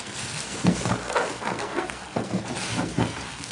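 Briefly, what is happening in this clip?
Clear plastic wrapping crinkling and a cardboard carton scraping and flexing as a heavy steel fire safe is pulled out of its box, with a few short effortful grunts from the lifter.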